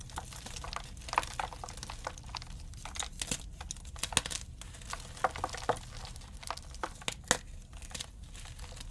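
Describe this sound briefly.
Blocks of gym chalk being crushed and crumbled by hand, breaking apart into chunks and powder. Dense, irregular crunching and crackling.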